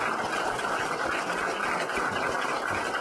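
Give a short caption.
Audience applauding, a dense, steady clapping that goes on without a break.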